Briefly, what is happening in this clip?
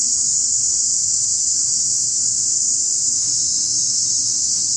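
A steady, loud, high-pitched insect chorus that drones on without a break.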